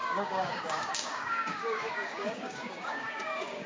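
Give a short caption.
Background voices and children's shouts.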